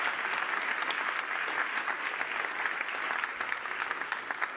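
Audience applauding: dense clapping that gradually thins out toward the end.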